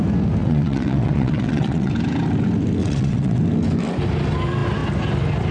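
Several big cruiser and touring motorcycle engines rumbling loudly as the bikes ride slowly past in close traffic, with the mix of engines changing about three and a half seconds in.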